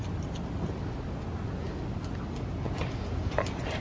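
A few faint, irregular snips of grooming scissors trimming a puppy's leg hair, over steady low background noise.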